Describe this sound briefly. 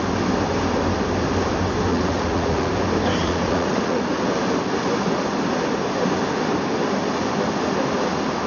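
Steady rush of wind and water at the bow of a coastal passenger ship under way.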